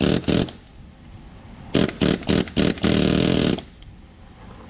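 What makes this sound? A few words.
air hammer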